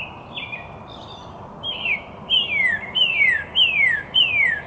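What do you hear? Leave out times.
Northern cardinal singing.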